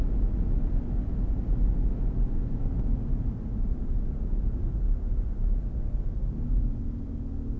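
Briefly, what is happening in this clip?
Audi S3 8VA's turbocharged four-cylinder engine heard from inside the cabin at high speed, under heavy road and wind rumble.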